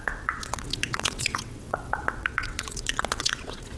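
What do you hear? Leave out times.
Close-miked ASMR mouth sounds: a dense, irregular run of wet clicks and tongue clicks.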